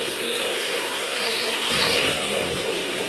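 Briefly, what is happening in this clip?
Nilfisk Core 150 electric pressure washer running with a steady motor hum while foam sprays from the lance with a continuous hiss.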